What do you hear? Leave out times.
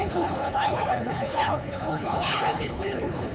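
Indistinct chatter of several people talking at once, with a general crowd babble behind it.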